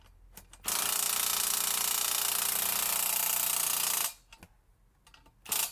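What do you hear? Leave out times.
Bosch cordless impact driver tightening a 17 mm bolt on a steel paddock stand. A few short blips of the trigger come first.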